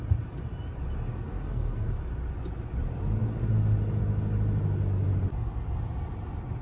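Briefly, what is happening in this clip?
Car driving.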